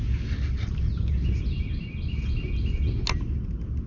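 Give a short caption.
Outdoor ambience: a steady low rumble of wind on the microphone with faint bird chirps.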